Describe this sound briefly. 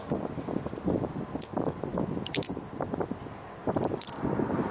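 Shallow seawater sloshing and splashing over sand, with wind on the microphone; many small irregular splashes and clicks throughout.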